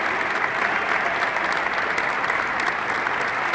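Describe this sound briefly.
Audience applauding steadily, a dense, even mass of clapping.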